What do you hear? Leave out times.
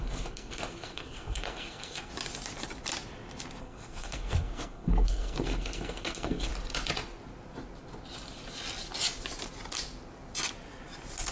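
Trading cards and rigid plastic top loaders being handled: soft rustling and sliding scrapes with scattered light clicks of plastic.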